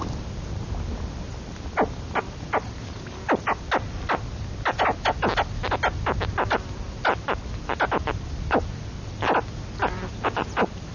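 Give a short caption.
Baby spectacled caimans giving close-up contact calls.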